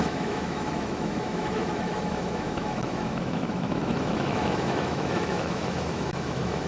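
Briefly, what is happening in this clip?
Roar of Starship SN15's three Raptor engines during its climb.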